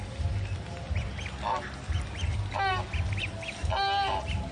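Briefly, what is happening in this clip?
Domestic geese honking.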